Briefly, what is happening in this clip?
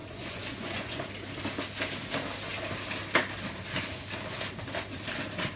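Bugaboo Donkey 3 seat fabric rustling as it is handled, with scattered light clicks and taps from its plastic clips.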